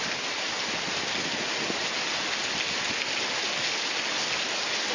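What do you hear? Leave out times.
Heavy rain pouring steadily.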